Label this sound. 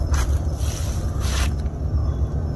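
footsteps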